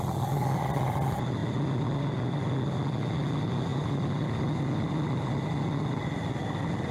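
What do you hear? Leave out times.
Little Dragon high-velocity diesel burner firing into a small foundry: a loud, steady rushing noise over a low hum. The sound shifts abruptly a few times as the shot changes.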